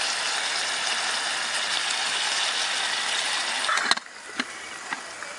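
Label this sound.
frying food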